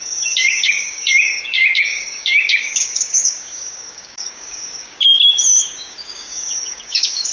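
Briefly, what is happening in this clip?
Birdsong: songbirds chirping and trilling.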